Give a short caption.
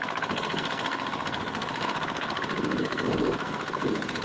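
Kubota RT140 walking tractor's single-cylinder diesel engine running hard under load with a steady knocking beat, as its cage wheels churn through flooded paddy mud. A steady high whine sits over the engine throughout.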